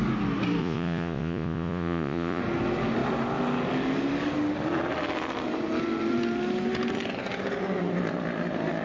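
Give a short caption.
IMSA prototype and GT race cars passing one after another at full racing pace, their engines repeatedly dropping in pitch and climbing again through gear changes.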